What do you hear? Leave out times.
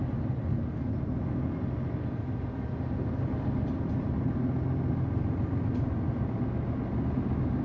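Inside a Mercedes-Benz articulated city bus while it drives: a steady drivetrain hum with road noise.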